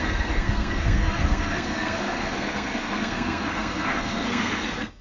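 Handheld gas-cartridge blowtorch burning with a steady hiss as its flame is passed over sanded white plastic to flame-polish it, with a low rumble about half a second in. The hiss cuts off suddenly about four and a half seconds in.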